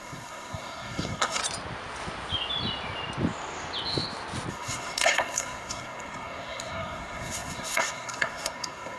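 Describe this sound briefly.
Chef's knife slicing through a red onion and knocking on a wooden cutting board.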